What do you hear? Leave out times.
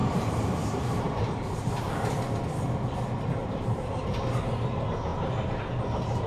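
Kawasaki Heavy Industries C151 metro train (PMSM variant) in motion, heard from inside the carriage: a steady rumble of the wheels and running gear on the track.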